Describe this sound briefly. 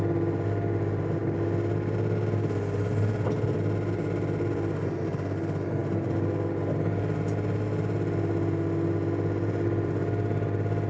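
Komatsu PC35 mini excavator's diesel engine running steadily while the machine digs a trench, with a steady hum that wavers slightly in pitch under the load of the hydraulics.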